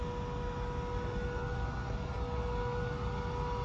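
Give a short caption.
Recorded aircraft auxiliary power unit (APU) noise played over speakers.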